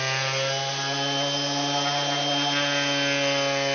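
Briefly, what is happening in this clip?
Electric random-orbit sander running steadily as it sands wood, a continuous motor hum whose pitch shifts slightly a few times.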